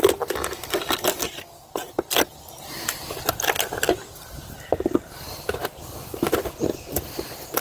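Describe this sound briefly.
Steel wood chisel scraping and prying into plywood, with irregular sharp clicks and cracks as wood splinters away, while the section around the tail-light opening is squared out.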